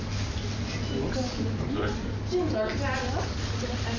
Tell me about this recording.
in a specialised cheese selling shop around midday, soundmap nrw: social ambiences/ listen to the people in & outdoor topographic field recordings